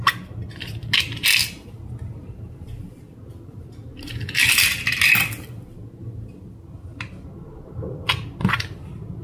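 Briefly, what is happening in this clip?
Clear slime being worked by hand, with makeup being mixed in.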